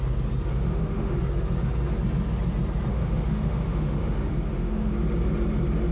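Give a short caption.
Mini jet boat under way, its engine running steadily with a rush of noise over it.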